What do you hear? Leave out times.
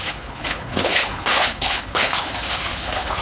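A small trowel scraping and knocking in a plastic tub as sand is mixed into Portland cement mortar. It starts as a soft, gritty scrape.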